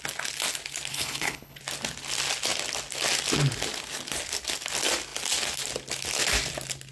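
Plastic packaging crinkling and rustling as it is unwrapped by hand, with tape and wrapping being pulled and torn off. The crackles are irregular, with two louder ones in the second half.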